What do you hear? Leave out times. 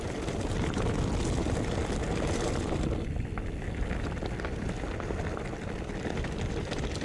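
Mountain bike descending a loose, stony dirt trail: tyres crunching over gravel and rocks, with the bike clattering and rattling over the bumps.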